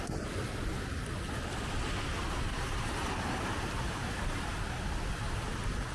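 Steady outdoor rush of wind buffeting the microphone, with small waves washing onto the sand.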